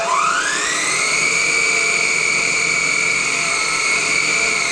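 Homemade mini metal lathe, driven through a timing belt by a Consew CSM1000 3/4 hp brushless sewing-machine motor, spinning up as a rising whine. It reaches full speed in about a second and a half, around 2,200 rpm at the spindle, and holds a steady high whine. Right at the end it is switched off and the pitch falls away as it winds down.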